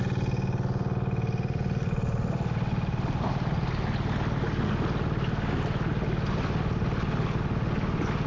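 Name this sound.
boat engine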